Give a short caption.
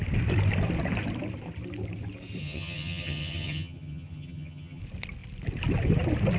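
Scuba regulator breathing underwater: a short hissing inhale.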